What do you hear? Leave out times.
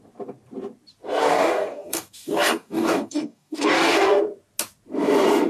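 Small magnetic balls rubbing, rolling and clicking against one another as hands push and shape them.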